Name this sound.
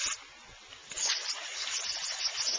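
sprinkler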